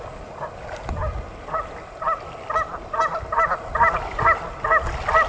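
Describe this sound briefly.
Canada geese honking.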